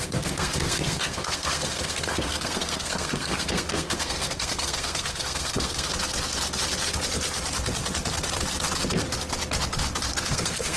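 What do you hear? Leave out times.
Gloved fingertips pressing and patting oiled pizza dough out across a large pizza pan.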